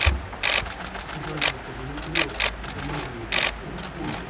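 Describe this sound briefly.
Press photographers' camera shutters clicking, about eight short sharp clicks at irregular intervals, some in quick pairs, over a low background murmur.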